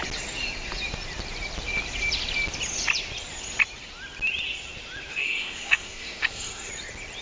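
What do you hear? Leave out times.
Several wild birds singing and calling in forest, a busy overlapping mix of short chirps and call phrases, over a steady low rumble of background noise.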